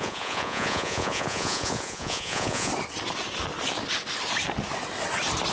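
Inflated air mattress scraping and rubbing against tent fabric as it is pushed through the tent door, with continual rustling and many short knocks and scuffs.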